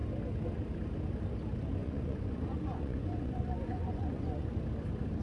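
Steady low rumble of an idling engine, even throughout, with faint voices murmuring in the background.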